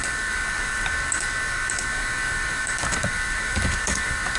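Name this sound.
computer keyboard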